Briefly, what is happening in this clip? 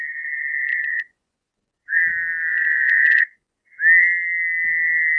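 Recorded Fowler's toad calls.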